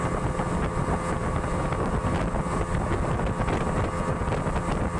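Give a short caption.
Yamaha 200 outboard motor running under way.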